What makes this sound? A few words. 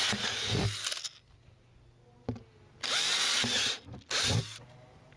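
cordless drill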